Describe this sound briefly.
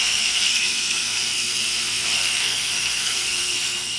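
Instant Pot electric pressure cooker venting: steam hissing steadily out of the release valve as the remaining pressure is let out manually.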